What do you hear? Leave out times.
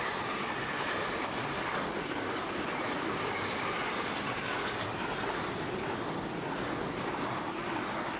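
Container wagons of a long freight train rolling past on the near track: a steady rumble and clatter of steel wheels on the rails.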